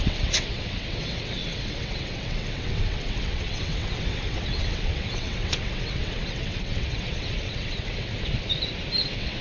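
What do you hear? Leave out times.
Outdoor ambience: a low, steady wind rumble on a handheld phone's microphone.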